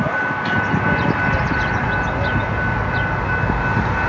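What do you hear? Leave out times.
Diesel locomotive air horn sounding two blasts.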